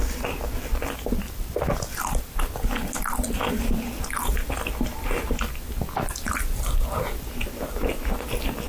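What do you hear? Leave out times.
Close-miked chewing and eating sounds of someone eating a crepe cake layered with fresh cream, with many short, sharp mouth clicks throughout.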